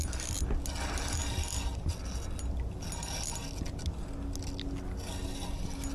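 Fishing reel being cranked steadily, its gears whirring with a ratcheting rattle, as a hooked fish is reeled in.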